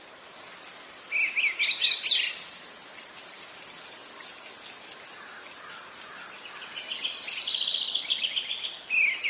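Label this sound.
bird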